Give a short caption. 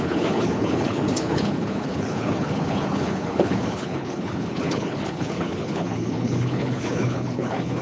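Cabin noise of a moving minibus (marshrutka): a steady engine and road rumble with scattered small rattles and clicks.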